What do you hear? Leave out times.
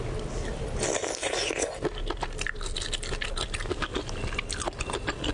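Whole prawn, slick with chili-oil marinade, being pulled apart and peeled by hand close to the microphone.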